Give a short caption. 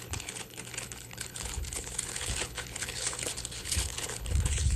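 Crinkling and rustling as pens are handled and packed into a pencil bag.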